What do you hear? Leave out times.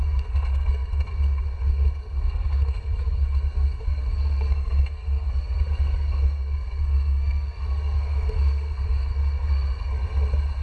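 Steady low rumble of wind and riding noise on a GoPro Hero 4 camera's microphone as a mountain bike rolls downhill, with scattered small clicks and rattles from the bike over the trail.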